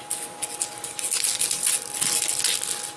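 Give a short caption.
A kitten's paws and claws scratching and rustling on a fabric cover as it rolls about wrestling a dangled toy, in scratchy bursts.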